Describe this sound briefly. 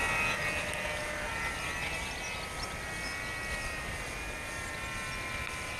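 RC model airplane's motor heard from the ground.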